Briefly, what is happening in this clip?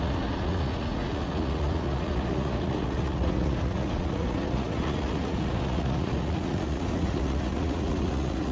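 Long March 2C rocket's first-stage engines at liftoff: loud, steady engine noise, deepest in the low end, as the rocket clears the pad and climbs.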